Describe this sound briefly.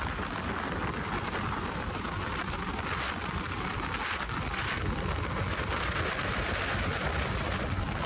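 Riding a motor scooter at highway speed: a steady rush of wind buffeting the microphone, with engine and road noise underneath.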